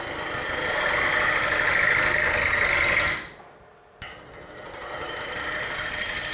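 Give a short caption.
Bowl gouge, its wing rolled over and used as a scraper, cutting the face of a spinning Bradford pear bowl on a wood lathe. Two scraping passes.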